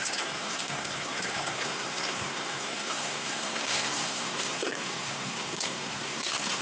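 Water trickling and dripping, with two sharp, louder strokes near the end.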